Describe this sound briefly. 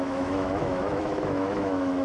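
Outboard engine driving a PVC water-jet boat upstream at high, steady revs.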